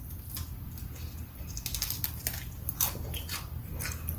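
Close, faint chewing of a crisp baked-cheese (Folios) tostada topped with chicken and guacamole: a scatter of soft crunching clicks.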